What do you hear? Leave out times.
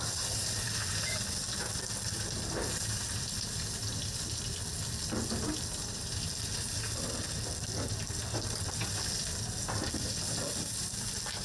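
Beef steak sizzling as it sears on a hot cooking surface: a steady hiss with scattered pops over a low steady hum.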